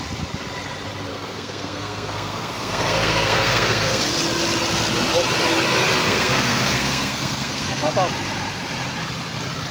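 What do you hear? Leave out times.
Truck engines idling in a queue, a steady low hum. Vehicles pass on the wet road several times, each a swelling rush of engine and tyre noise.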